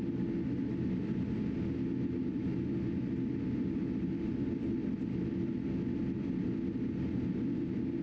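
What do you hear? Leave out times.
Steady cabin noise inside a Boeing 787-8 taxiing on the ground after landing: a low, even rumble from the engines at idle and the cabin air system, with faint steady tones above it.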